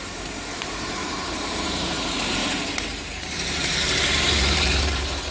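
A motor vehicle passing on a street: an engine rumble and road noise that grow louder, peak about four and a half seconds in, then fade.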